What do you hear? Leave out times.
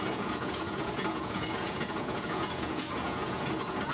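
Flour mill machinery running: roller mill, belt drives and shafting give a dense, steady rattle and rush with light clicking.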